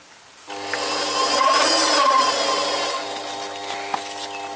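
A small metal lathe is switched on under a second in and runs at low speed with a steady motor hum, louder for a moment just after it starts.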